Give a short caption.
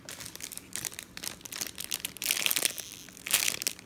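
Clear plastic packaging crinkling in irregular bursts as bagged foam squishy donuts are handled and turned over.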